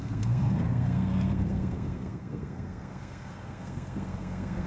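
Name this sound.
vehicle engine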